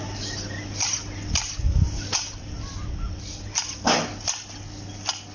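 Long-handled hedge shears snipping branches of a bush: about six sharp clicks of the blades closing, irregularly spaced.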